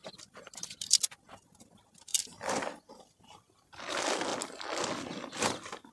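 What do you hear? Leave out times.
Tent fabric and a plastic tarpaulin rustling and crinkling in irregular bouts as they are folded and packed.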